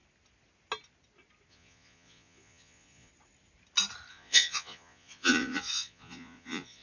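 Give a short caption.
Scattered clinks and taps of metal spoons against enamel bowls and mugs as people eat and drink.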